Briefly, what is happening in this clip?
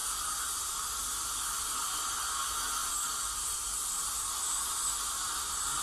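Dental cleaning equipment running steadily during scaling: a continuous hiss with a faint high whine and a low rumble beneath.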